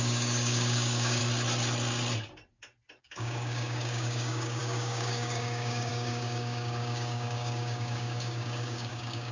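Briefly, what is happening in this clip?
Craftsman 139.53989 garage door opener motor running with a steady hum as it drives the door.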